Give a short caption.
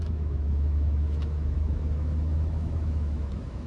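Cabin sound of a Hyundai HB20 with the 1.6 four-cylinder engine and four-speed automatic, driving on city streets: a steady engine and road rumble.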